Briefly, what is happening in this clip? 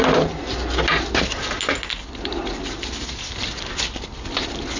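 Metal parts of a steam boiler clack valve clinking and clattering as they are handled by hand at a bench vise.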